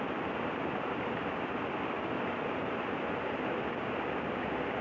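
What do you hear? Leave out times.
Heavy rain pouring steadily onto leafy trees, an even, unbroken hiss.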